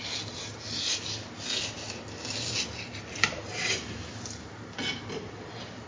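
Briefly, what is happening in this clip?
Kitchen knife blade scraping along a wooden cutting board under a raw salmon fillet as the skin is cut away.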